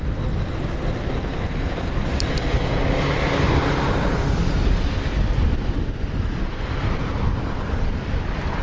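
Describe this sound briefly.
Wind rushing over the microphone while cycling.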